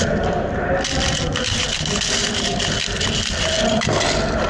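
Quick, irregular clicks and cracks of airsoft fire, BBs striking nearby surfaces, with one louder knock about four seconds in.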